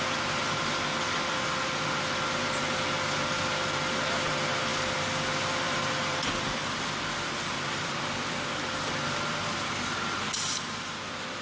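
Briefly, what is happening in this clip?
Steady mechanical drone with a humming tone from a double-mould pressed wood pallet machine and its hydraulic unit running.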